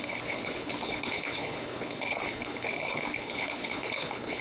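Small metal screws and steel mounting brackets clicking and tapping on a stone countertop as they are picked up and sorted by hand. The light clicks come in small clusters about a second apart.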